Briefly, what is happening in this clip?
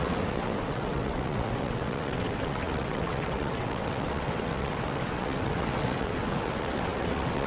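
Atlantic surf breaking and washing up a pebble beach: a steady rush of waves.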